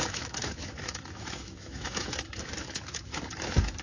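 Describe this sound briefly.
Thin plastic bag crinkling and rustling as a gloved hand twists an oil filter off by hand through it.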